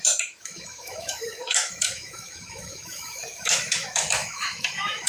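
Socket ratchet wrench clicking in short bursts as the bolts on a motorcycle's front disc brake caliper are tightened down.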